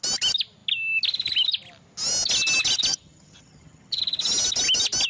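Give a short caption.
Ashy tailorbird (prenjak kepala merah) lure-call recording.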